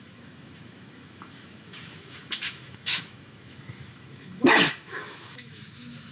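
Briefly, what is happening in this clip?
Pug barking in short loud single barks.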